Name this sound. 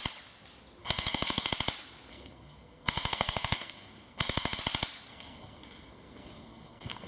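airsoft gun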